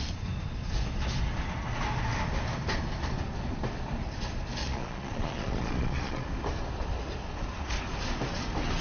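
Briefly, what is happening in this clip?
Freight train passing close by.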